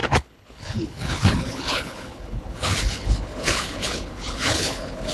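Plastic carrier bags rustling and crinkling in irregular spells as clothes and books are handled and packed back into them.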